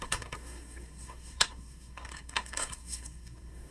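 A few faint, irregular clicks and clinks of a socket ratchet being handled and fitted onto the nut of a belt sander's drive pulley.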